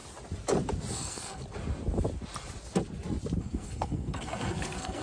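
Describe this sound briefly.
Canoe being paddled: paddle strokes splashing and pulling through water. Two sharp knocks stand out.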